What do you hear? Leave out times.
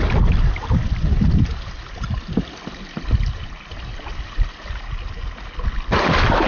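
Wind buffeting the microphone in gusts.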